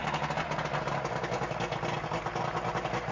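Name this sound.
outboard motor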